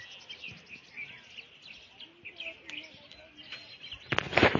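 Many small birds chirping and twittering in quick short calls. About four seconds in, a loud rustling burst of noise on the microphone covers them for most of a second.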